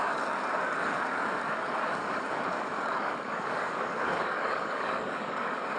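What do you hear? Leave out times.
Steady roar of a pressurized camping stove's burner under a frying pan, with an omelette sizzling in the oil.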